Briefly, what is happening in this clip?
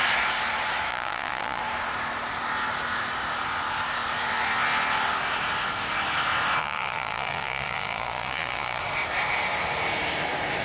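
Airbus A350-900's Rolls-Royce Trent XWB turbofans at takeoff thrust during the takeoff roll: a loud, steady jet roar with a high whine.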